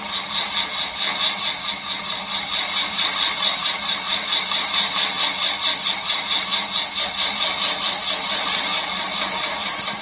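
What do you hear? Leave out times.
Milling machine fly cutter boring out the bore of a painted cast power-feed housing. The spindle first runs with a steady hum.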